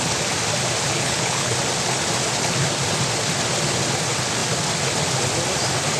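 Steady rush of irrigation water pouring out of a culvert under a small bridge into the channel.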